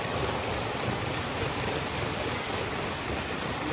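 O gauge model passenger train rolling past on three-rail track: a steady, even noise of metal wheels running on the rails.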